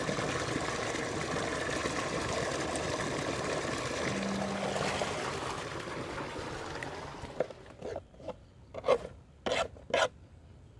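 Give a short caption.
Water gushing steadily from a pipe outlet and splashing into a steel pot while okra pods are washed by hand.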